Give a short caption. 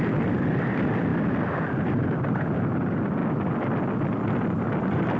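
Steady, loud wind rush over the microphone from riding in a moving vehicle, with road noise underneath.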